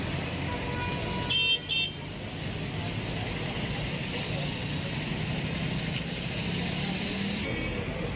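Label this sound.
traffic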